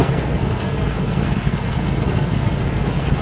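1961 Chrysler New Yorker's 413 cubic-inch V8 idling steadily through its exhaust, with a short loud rush of noise right at the start.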